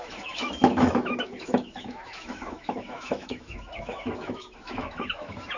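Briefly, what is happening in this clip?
A crowded wire cage of white giant quail chattering and cheeping, in several louder flurries, with scattered sharp clicks throughout.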